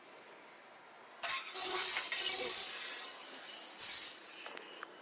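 Self-service car wash high-pressure wand spraying water: a loud, even hiss that starts suddenly about one and a half seconds in and eases off near the end.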